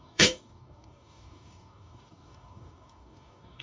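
A single sharp shot from a .22 rifle about half a second in, with a short tail. A faint click follows near the end.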